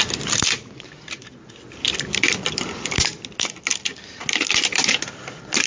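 Channel-lock pliers wrenching small copper transformers off a CRT television's circuit board: a string of sharp snaps and clicks as the parts twist free, with scraping in between.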